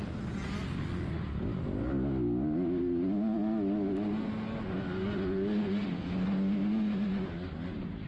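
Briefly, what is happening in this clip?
Motocross bike engine heard onboard while racing, revving hard and easing off over and over, its pitch rising and falling through the gears.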